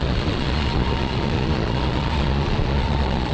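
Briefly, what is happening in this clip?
Onboard sound of a rental racing kart at speed down a straight: its engine running steadily under heavy wind and road noise.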